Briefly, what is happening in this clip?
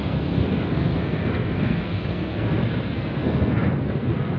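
Steady wind noise buffeting the microphone on a moving Honda XRM 125 motorcycle, with the bike's single-cylinder engine running underneath.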